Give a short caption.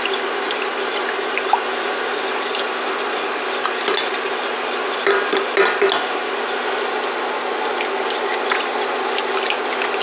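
Plastic stirrer scraping and knocking against a stainless steel pan as borax is stirred and dissolved in hot water.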